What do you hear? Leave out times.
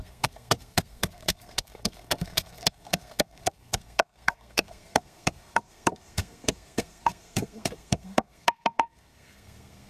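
Wooden pestle pounding in a mortar.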